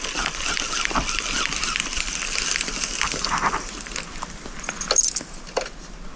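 Spinning reel being cranked to bring in a lure, with light, irregular clicks and ticks a few times a second.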